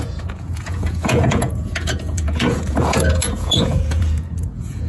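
A few scattered short knocks and clicks over a steady low hum.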